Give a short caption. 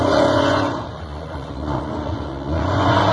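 Trophy truck race engines revving hard.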